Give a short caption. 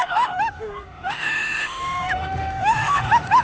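Roller coaster riders screaming: several long, high screams and whoops that rise and fall, overlapping through the ride, over a steady low rumble.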